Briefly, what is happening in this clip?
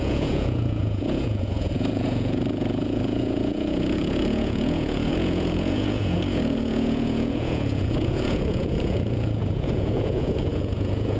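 Quad ATV engine running while riding over a dirt track, its revs rising and falling.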